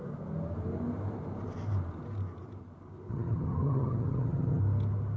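Shuttle coach's engine heard from inside the passenger cabin as the bus accelerates. Its low rumble climbs in pitch, eases off about halfway, then climbs again and is loudest about four and a half seconds in.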